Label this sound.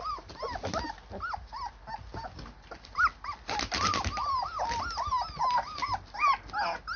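puppy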